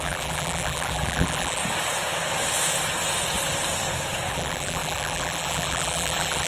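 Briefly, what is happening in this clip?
Kubota DC-105X rice combine harvester running steadily as it cuts and threshes, growing louder as it draws closer.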